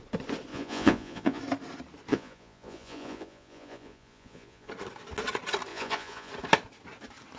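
A cardboard costume box and the thin plastic Halloween mask inside it being handled and pulled apart: irregular crinkling, scraping and small clicks. The sounds come busiest at the start and again toward the end, with a quieter lull in the middle.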